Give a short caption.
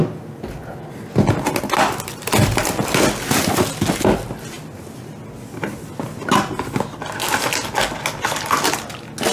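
Foil-wrapped trading card packs and cardboard card boxes being handled: crinkling and rustling in irregular bursts, with some tearing and short pauses between.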